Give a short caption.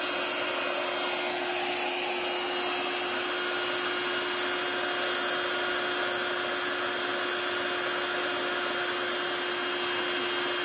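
Small electric inflator pump running steadily as it blows air into a beach ball: an even rush of air over a constant motor whine.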